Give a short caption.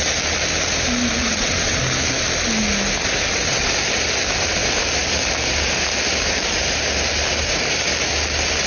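Several sparkler sticks burning together, giving a steady fizzing crackle of sparks.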